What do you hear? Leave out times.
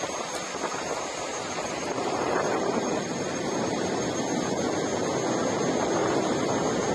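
Steady rushing wind noise on the microphone with road noise from rolling at riding speed alongside a Gotway Tesla electric unicycle on asphalt; no motor sound stands out.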